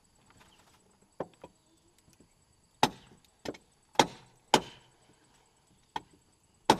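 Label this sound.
knife chopping bamboo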